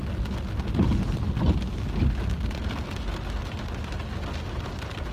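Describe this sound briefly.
Heavy rain falling on a car's roof and windshield, heard from inside the cabin, with scattered louder drop hits.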